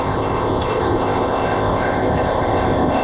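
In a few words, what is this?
passenger train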